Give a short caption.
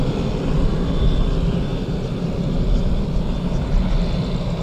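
Air Tractor AT-802AF Fire Boss's turboprop engine and propeller running as the floatplane taxis: a steady drone with a thin high whine, swelling and easing in level.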